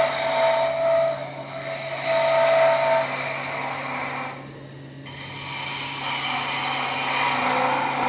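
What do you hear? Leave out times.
An Easy Wood turning tool cuts a spinning maple finial on a wood lathe, over the lathe's steady motor hum.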